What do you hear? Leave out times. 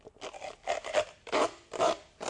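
Duct tape being pulled off the roll and wrapped around a stick: a couple dozen short ripping rasps at an uneven pace, with brief pauses between pulls.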